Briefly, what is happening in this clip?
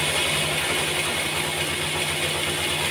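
Large band sawmill running as it cuts lengthwise through a wide trembesi (rain tree) log.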